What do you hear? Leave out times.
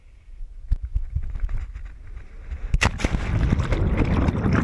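Cliff jump recorded on a body-worn GoPro.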